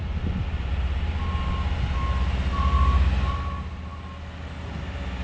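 A rail-mounted track maintenance machine approaching on the rails, its engine rumbling loudest about three seconds in, while its warning alarm beeps several times at a steady high pitch.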